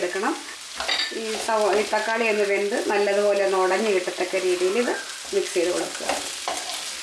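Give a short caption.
Sliced onions and spice powders frying in a pan, sizzling as a spatula stirs them.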